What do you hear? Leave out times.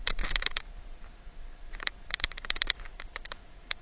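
A soapy sponge scrubbing a tyre and its steel wheel rim by hand, in bursts of quick scratchy rubbing strokes with short pauses between. A faint steady hum runs underneath.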